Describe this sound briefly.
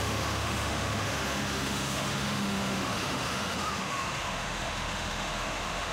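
Caterpillar D7R Series II bulldozer's diesel engine running loud and steady.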